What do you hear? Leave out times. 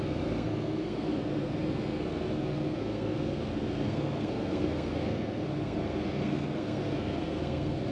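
Four Wright R-3350 radial engines and propellers of a Lockheed L-1049H Super Constellation running steadily in flight, heard inside the cabin as a loud, even drone with a slow throb in its low notes.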